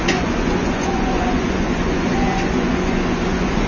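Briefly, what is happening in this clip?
Steady, loud drone of heavy machinery running.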